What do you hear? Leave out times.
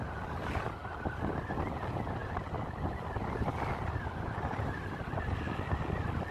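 Wind buffeting the microphone over the steady running noise of a moving vehicle, with a few faint clicks.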